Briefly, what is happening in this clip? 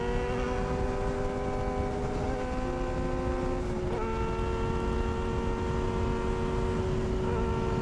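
Motorcycle engine on the move, over heavy wind and road noise.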